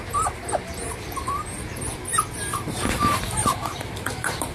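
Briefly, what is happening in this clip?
Puppies whimpering and whining in short, high, wavering calls.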